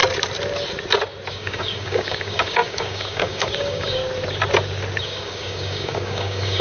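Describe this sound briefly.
Irregular light clicks and knocks of a folding kayak's wooden frame parts and metal clips being handled and fitted together by hand.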